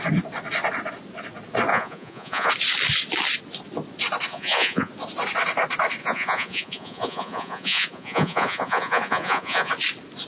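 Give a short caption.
Paper blending stump (estompe) rubbing graphite shading into a paper Zentangle tile, spreading the pencil to soften it: an irregular series of short, scratchy strokes.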